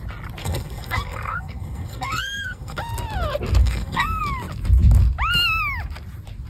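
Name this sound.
kitten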